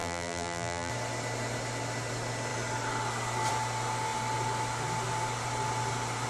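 Steady electrical hum and fan-like hiss from a powered-up CNC control and its AC servo drives, with the newly enabled fourth-axis servo motor live. A thin steady whine grows stronger about three seconds in.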